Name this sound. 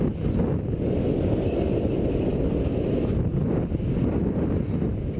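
wind noise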